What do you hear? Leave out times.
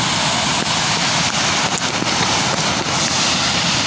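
A large waterfall's steady roar of falling water, a constant rushing noise that does not change.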